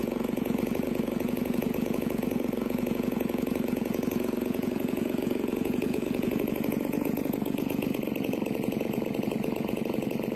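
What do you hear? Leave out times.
RCGF 20cc single-cylinder two-stroke gas engine swinging a 17x6 propeller on a test stand, on its first break-in run.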